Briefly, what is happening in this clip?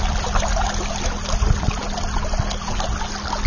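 Water trickling and lapping along a moving kayak's hull, over a low rumble, with a faint steady low hum underneath.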